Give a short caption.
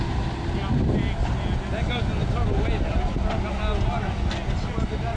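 Compact track loader's engine running steadily as it works, with a few sharp knocks along the way.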